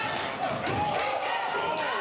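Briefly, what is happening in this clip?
A basketball bouncing on a hardwood gym floor during play, among the voices of players and spectators echoing in the gym.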